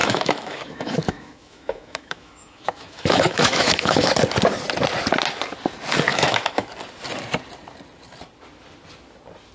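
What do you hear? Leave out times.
A measuring cup scooping bread flour from a paper flour bag and tipping it into a glass bowl.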